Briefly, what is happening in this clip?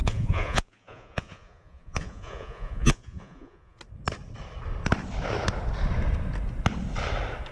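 Shotgun shots.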